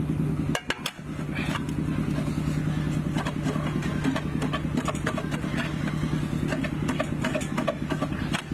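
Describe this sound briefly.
A steady low hum with clinks and scrapes of a metal spoon tossing vegetables in a metal pot.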